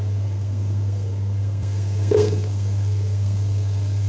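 A steady low hum, with one sharp knock about two seconds in.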